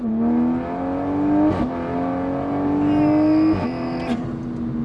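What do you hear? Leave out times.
Toyota A90 Supra's turbocharged B58 inline-six, running an upgraded Pure800 turbo, pulling hard at full throttle.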